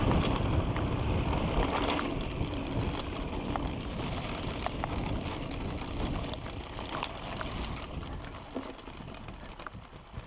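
Mountain bike riding down a dirt trail: wind buffeting the microphone and tyres rolling over dirt, with scattered clicks and rattles from the bike. The noise dies down over the last few seconds.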